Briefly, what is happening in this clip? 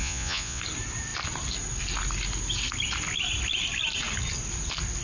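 A steady high-pitched drone of insects.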